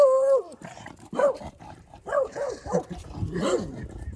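A small dog barking angrily at passing cyclists: one long, drawn-out bark first, then a string of short, sharp barks.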